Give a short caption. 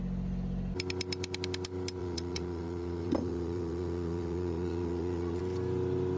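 A steady machine drone, like an engine running.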